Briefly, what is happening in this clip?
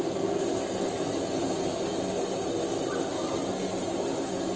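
Gulab jamun balls frying in hot oil over a gas burner: a steady hiss.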